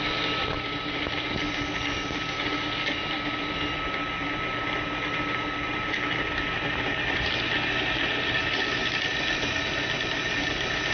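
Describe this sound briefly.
Stepper motor driving a 3D-printed plastic planetary gearbox: a steady electric whine mixed with the plastic gears meshing, with occasional sharp clicks.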